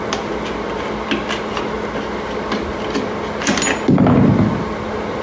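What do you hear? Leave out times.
Light metallic clicks and taps of a jammed part being wiggled on a Honda 70 pit bike engine during a top-end teardown.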